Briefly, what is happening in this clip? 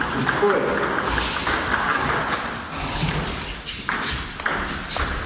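Table tennis rallies: the celluloid/plastic ball clicking sharply off the bats and the table in quick back-and-forth strokes, with short breaks between points.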